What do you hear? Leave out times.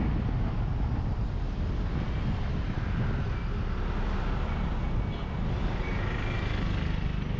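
Steady engine and road rumble of a car in motion, with a few short vehicle horn toots from the traffic.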